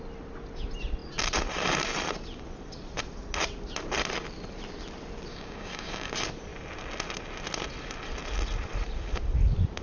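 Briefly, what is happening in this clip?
Stick-welding arc run off four car batteries in series at 48 volts, crackling as the electrode is struck against steel.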